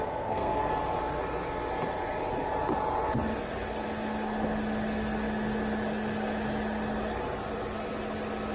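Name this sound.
hair dryer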